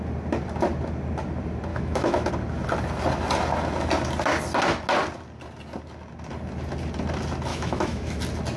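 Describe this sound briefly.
Clear plastic packaging trays from a boxed statue being handled and pulled apart, with its tape being undone, making scattered clicks and knocks.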